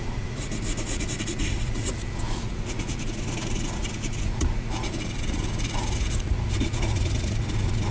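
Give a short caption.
Pencil scratching across paper in short, irregular strokes as a drawing is sketched.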